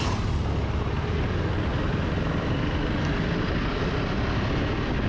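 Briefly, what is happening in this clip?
KTM Duke 250 motorcycle under way at speed: a steady rush of wind on the microphone, with the bike's engine and road noise underneath.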